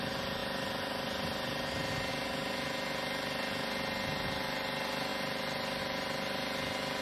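A steady mechanical hum with several constant tones, unchanging throughout.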